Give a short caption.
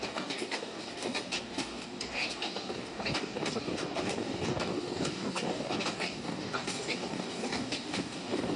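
Streamlined stainless-steel passenger cars rolling slowly past, their wheels clicking irregularly over rail joints with a steady rumble.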